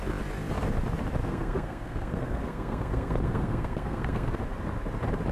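Steady wind noise buffeting the microphone on a moving vehicle, with the vehicle's running and road noise beneath and a few short knocks.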